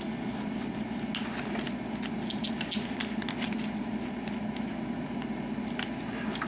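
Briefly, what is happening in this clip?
Iron-on plastic covering film crinkling and ticking as a sock-covered covering iron is worked over a wooden rotor blade and the film is pulled taut. Faint.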